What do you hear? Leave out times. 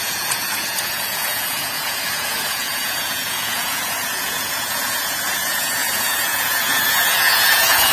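Battery-powered toy trains running on plastic track.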